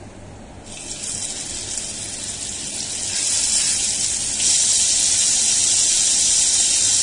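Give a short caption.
Anchovies sizzling as they fry in hot oil in a pan, a loud steady hiss.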